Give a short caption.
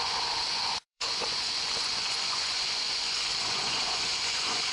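Steady rush of wind and choppy water picked up by a camera riding close to the water surface.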